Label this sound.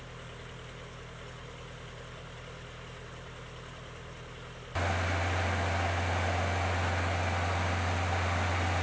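boom lift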